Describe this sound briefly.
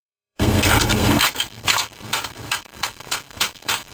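Fresh flux-core welds on a steel plate being cleaned of slag by hand.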